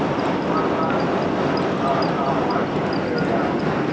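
Vintage streetcar running along the line, heard from inside the car: a steady rattle and clatter of the car body and running gear over a low hum, with faint voices in the background.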